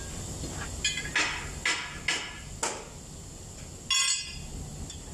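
Steel hand tools knocking against metal: a quick run of sharp metallic clinks, then a louder clank that rings briefly about four seconds in.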